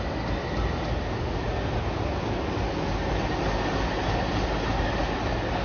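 WDP3A ALCo diesel locomotive pulling a passenger train slowly past into the platform, its engine rumbling, then the coaches rolling by, with a thin steady squeal throughout.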